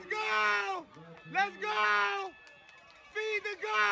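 A spectator's high-pitched voice yelling three long shouts about a second apart, cheering on a ball carrier during a long run.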